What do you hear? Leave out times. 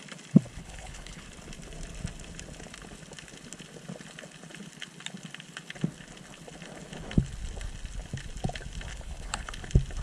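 Underwater sound through a GoPro housing on a diving spearfisher: water rushing and sloshing against the camera.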